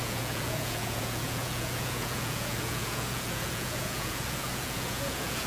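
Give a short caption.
Steady supermarket room tone: a constant low hum under an even hiss, with no distinct events.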